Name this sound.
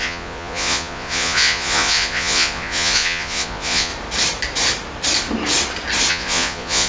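spray paint can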